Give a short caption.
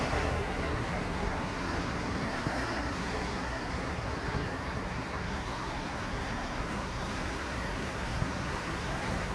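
Steady city road traffic noise.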